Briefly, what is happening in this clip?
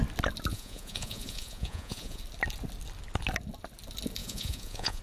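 Underwater sound as picked up by a diver's camera: scattered sharp clicks and pops, with a few louder low surges of water and bubble noise.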